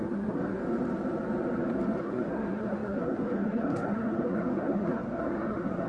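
Recteq Bullseye pellet grill running hot, its fan giving a steady hum, with one light click about three and a half seconds in.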